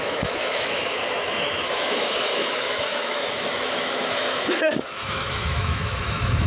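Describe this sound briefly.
Hair dryer running steadily while a wet dog is dried on towels. Several sharp knocks and bumps from handling come through it.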